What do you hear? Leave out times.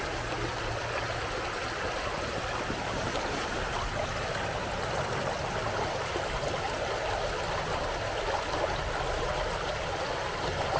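River water rushing over a shallow, stony riffle: a steady rush of running water that grows slightly louder over the stretch.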